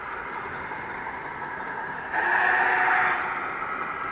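Sound decoder in a Kato N-scale Union Pacific Big Boy playing steam locomotive running sounds through its small onboard speaker, a steady hiss that grows louder for about a second a little past halfway.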